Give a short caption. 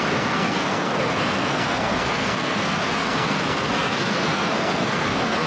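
Heavy ocean surf breaking on rocks and shore: a loud, steady rush of wave noise.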